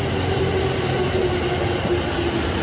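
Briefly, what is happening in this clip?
Sotetsu 10000 series electric train with a Mitsubishi IGBT VVVF inverter arriving and braking.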